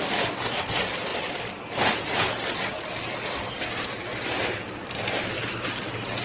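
Plastic bags rustling and crinkling as they are handled and rummaged through, with louder surges about one and a half seconds in and again about four and a half seconds in.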